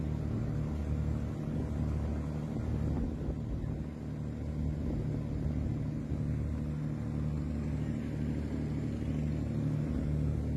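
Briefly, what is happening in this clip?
River car ferries' diesel engines droning steadily underway, a deep even hum with no change in speed.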